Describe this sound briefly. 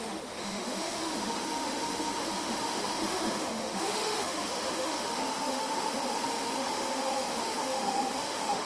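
DeWalt cordless drill driving an oiled 3.5-inch hole saw through a wooden guide board into the truck's steel bed floor.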